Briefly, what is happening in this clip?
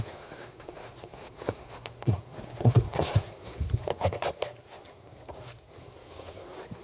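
Irregular knocks, taps and rubbing from a phone being handled against a window frame and glass.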